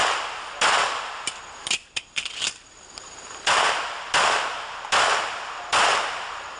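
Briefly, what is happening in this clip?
Semi-automatic pistol fired in aimed succession.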